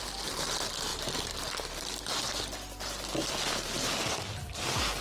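Clear plastic protective bag crinkling and rustling as it is pulled up and off a boxed 3D printer, with one sharp crackle about two seconds in.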